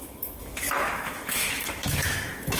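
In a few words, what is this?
thuds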